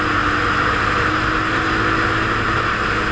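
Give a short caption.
Suzuki DRZ400SM's single-cylinder four-stroke engine running at a steady cruising speed under loud wind rush on a helmet-mounted microphone.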